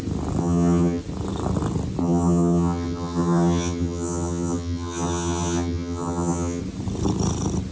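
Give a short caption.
Grey long-haired domestic cat purring steadily and close.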